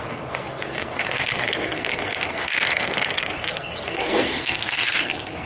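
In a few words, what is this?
irrigation tubing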